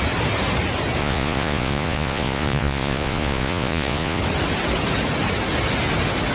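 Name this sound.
floodwater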